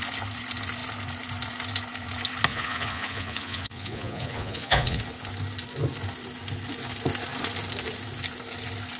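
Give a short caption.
Chicken kebab patties sizzling in shallow oil in a frying pan.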